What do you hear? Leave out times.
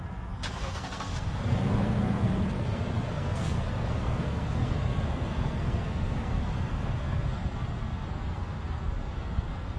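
A 2021 Lexus GX460's 4.6-litre V8 pulling the SUV down the road, mixed with tyre and wind noise, heard from inside the cabin.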